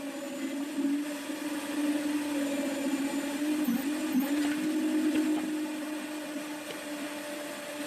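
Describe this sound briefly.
Concrete needle vibrator running with a steady hum.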